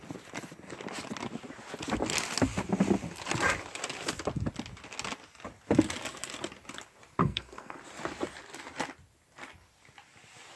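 Footsteps and irregular knocks on wooden floorboards with rustling handling noise as someone walks into a small wooden cabin. Two sharper knocks stand out about 5.5 and 7.2 seconds in, and it quietens near the end.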